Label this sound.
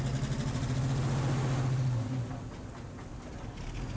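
car horn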